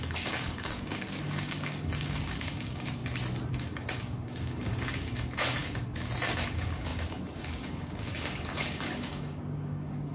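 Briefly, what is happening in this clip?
Thin plastic packaging crinkling and rustling as a small item is unwrapped by hand.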